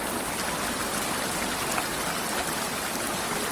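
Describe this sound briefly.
Shallow river water rushing steadily over rocks in a riffle.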